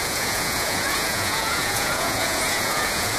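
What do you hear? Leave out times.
Torrential thunderstorm rain and wind make a loud, steady rushing roar with no let-up. People's voices call out faintly beneath it.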